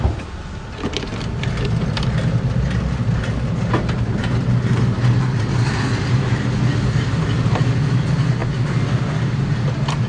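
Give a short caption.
A car engine idling steadily.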